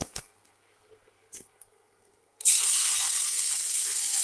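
Hot sugar syrup poured from a pan onto ghee-roasted semolina for halva, hissing and sizzling loudly for about two seconds, then settling to a softer sizzle. A few light clicks near the start.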